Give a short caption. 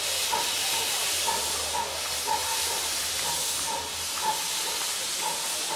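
Steam train running.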